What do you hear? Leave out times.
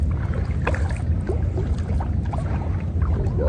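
Light water splashing and sloshing with small knocks, over a steady low rumble, as a hooked carp is worked in to be netted.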